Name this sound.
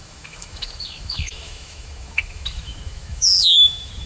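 bird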